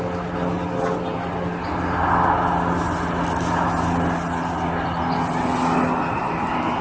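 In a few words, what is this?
engine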